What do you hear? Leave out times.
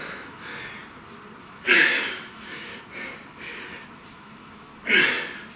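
A man breathing hard from the effort of lifting dumbbells.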